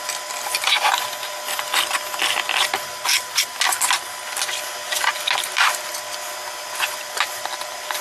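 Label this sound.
cordless drill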